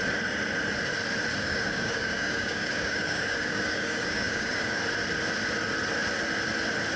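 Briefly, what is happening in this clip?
Motorcycle engine running while riding along at road speed, with steady wind rush.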